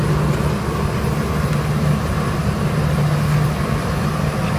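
A steady low machine hum, constant in pitch and level.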